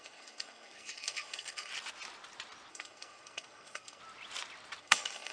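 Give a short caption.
Rain pattering faintly on a plastic greenhouse roof as a run of small irregular ticks.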